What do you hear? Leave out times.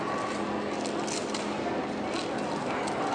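Indistinct voices and a steady hum echoing in a large indoor hall.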